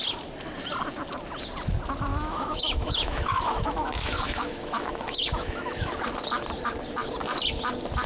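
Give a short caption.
A flock of chickens clucking and calling as a herding dog moves them: many short calls throughout.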